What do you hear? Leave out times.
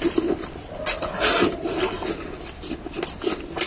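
Close-up eating sounds of a person eating rice and curry by hand.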